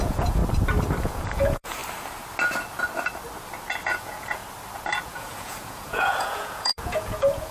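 Light metallic chiming and clinking, like a wind chime, over wind buffeting the microphone. About one and a half seconds in, the wind rumble drops away abruptly, leaving quieter scattered clinks and ticks. Near the end the wind and the chiming return.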